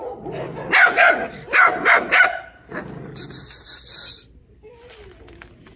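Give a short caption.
Blue Lacy puppies barking at a longhorn in quick runs of yaps, in several bouts with pauses between.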